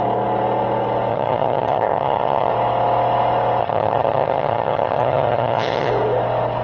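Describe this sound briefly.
Film car-chase soundtrack heard through a TV speaker: V8 muscle-car engines (a Dodge Charger and a Mustang fastback) revving hard.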